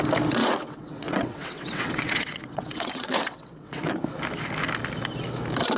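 Handfuls of sweetcorn and carp pellets being scooped from a bucket and dropped into a plastic bait boat hopper: an irregular string of rattling, rustling pours, one handful after another.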